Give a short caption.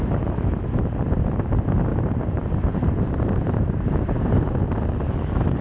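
Steady low road and wind noise of a car driving, with no distinct engine note or other event standing out.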